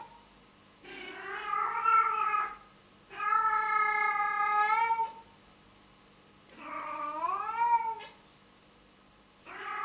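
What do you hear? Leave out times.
Female domestic cat in heat giving her mating call.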